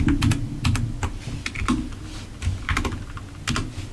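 Computer keyboard keys pressed in short, irregular runs of clicks, the keystrokes of editing a command line and entering it.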